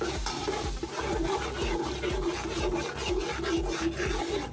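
Slotted metal utensil scraping and stirring flour and hot oil against the bottom of an aluminium stockpot in quick repeated strokes: the start of a roux.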